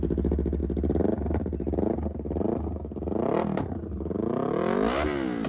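Yamaha R3's parallel-twin engine revving through a replica aftermarket muffler held onto the header by hand. It blips up and down about five times, then eases back toward idle near the end.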